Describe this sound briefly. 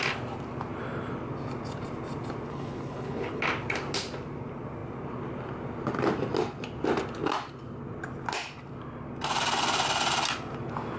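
Handling of a Revue S8 Super 8 movie camera: scattered clicks and knocks from its body, grip and film compartment door.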